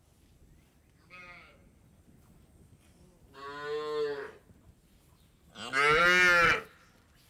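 Cows mooing: three calls, a short faint one about one and a half seconds in, a longer one near the middle, and the loudest near the end, rising and then falling in pitch.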